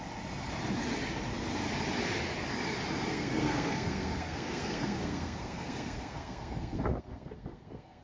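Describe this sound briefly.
TransPennine Express Class 802 bi-mode train running through the station without stopping.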